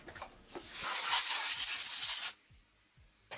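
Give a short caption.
Compressed air hissing in two sharp-edged bursts.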